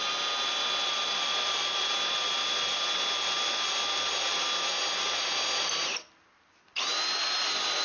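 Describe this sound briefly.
Cordless drill driving a small bit straight through two clamped wooden blocks to bore a pilot hole. Its motor whines steadily at a constant speed in three runs.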